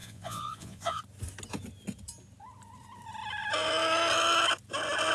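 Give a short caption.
Hens in a wooden nesting box making short clucking notes amid scattered knocks and scratches as they shift about.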